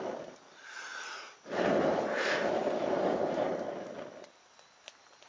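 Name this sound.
blowing on fire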